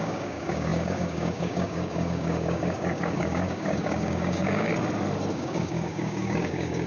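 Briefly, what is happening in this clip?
M35A2 6x6 army truck's engine running close by as the truck crawls slowly over rocks, its pitch rising and falling with the throttle.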